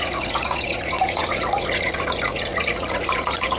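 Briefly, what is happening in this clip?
Steady trickling and bubbling water from the sponge filters of a goldfish tub.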